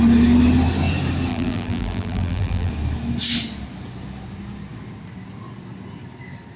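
Front-loading garbage truck's diesel engine pulling away, rising in pitch as it accelerates, with one short, sharp air-brake hiss about three and a half seconds in; the engine then fades as the truck drives off.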